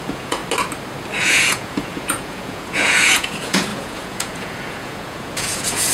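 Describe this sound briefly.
Olfa hook-blade plastic cutter scribing planking grooves into plastic card along a steel rule.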